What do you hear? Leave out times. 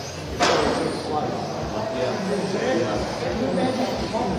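Electric RC touring cars lapping an indoor track, their motors heard as faint high whines that rise and fall as they pass.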